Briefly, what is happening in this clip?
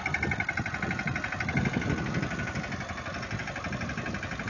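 Mahindra Yuvraj 215 mini tractor's single-cylinder diesel engine running steadily under load while pulling a seven-tine cultivator through the soil.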